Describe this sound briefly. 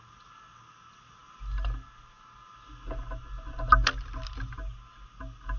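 Small birds, among them a female painted bunting, bathing in a stone bird bath.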